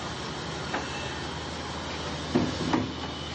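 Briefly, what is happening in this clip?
Woodworking saws running steadily, among them a vertical band saw cutting lumber, with a few sharp knocks of wood.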